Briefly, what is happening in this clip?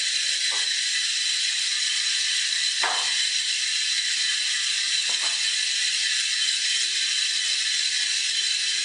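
Cycletrack CK-042 rear hub's three-pawl freehub freewheeling as the wheel spins, its pawls clicking so fast they make a steady, high ratcheting buzz.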